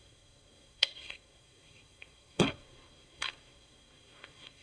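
Handling noises from a CZ P10 C 9mm pistol: a sharp metallic click about a second in, a heavier knock a little after two and a half seconds as it is set down on the table, then a few lighter clicks.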